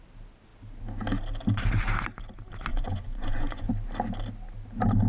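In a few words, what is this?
rustling leaves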